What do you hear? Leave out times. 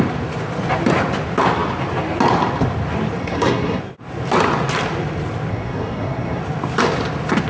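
Tennis balls being struck with rackets and bouncing on the court.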